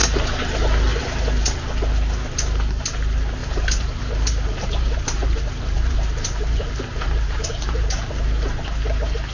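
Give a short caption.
Light rain dripping and pattering, many separate drops ticking irregularly over a soft hiss, with a low rumble underneath.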